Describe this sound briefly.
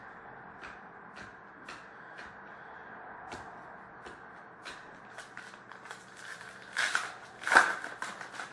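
Panini Prizm hockey card packs being torn open and the cards handled and sorted by hand.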